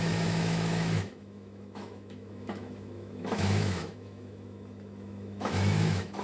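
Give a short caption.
Single-needle industrial sewing machine stitching cloth in bursts.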